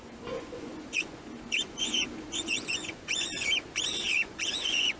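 An animal giving short, high calls about two a second, each rising and falling in pitch, starting about a second in.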